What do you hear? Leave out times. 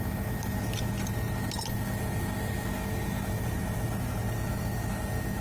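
Outdoor unit of a split-type air conditioner running steadily, its compressor and fan humming.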